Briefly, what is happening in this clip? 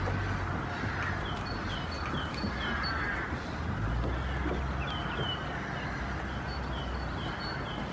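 A small bird singing: short runs of quick, high repeated chirps, heard again and again, over a steady background hiss and low rumble.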